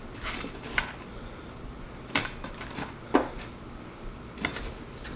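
Light handling noise as a nitrile-gloved hand picks pieces of butter from a metal bowl and drops them onto chicken thighs in an aluminium foil pan. There are about six scattered soft clicks and taps, the loudest about three seconds in.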